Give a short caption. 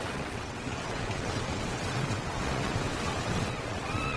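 Wind on the microphone and water washing at the shoreline, with a faint steady low drone from the approaching Super-class ferry ELWHA.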